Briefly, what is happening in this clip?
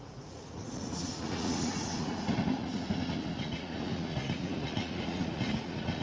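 Express train of LHB coaches hauled by a WAP-7 electric locomotive passing close at full speed.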